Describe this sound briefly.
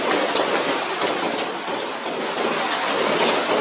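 Hailstorm: hailstones pelting roofs, courtyard and balcony tiles, a dense steady hiss shot through with many sharp ticks of individual stones striking.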